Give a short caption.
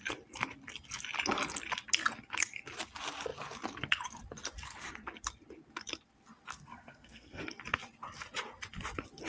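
Close-miked eating: biting and chewing fried chicken, with crunching and many irregular wet mouth clicks.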